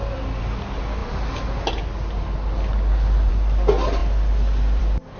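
Open-air restaurant ambience: a steady low rumble with faint distant voices and an occasional clink of serving dishes. The sound cuts off abruptly near the end, followed by a brief voice.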